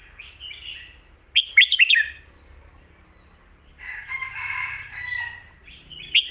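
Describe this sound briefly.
Red-whiskered bulbul singing.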